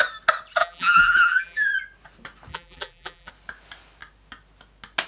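A man's hysterical laughter: a high-pitched squeal about half a second in, then a row of short, breathy, wheezing gasps.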